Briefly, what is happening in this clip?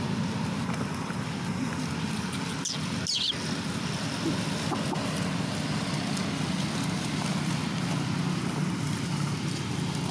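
Animal calls.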